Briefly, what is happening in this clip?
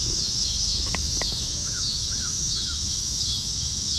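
Steady, high-pitched chorus of summer insects such as crickets droning without a break.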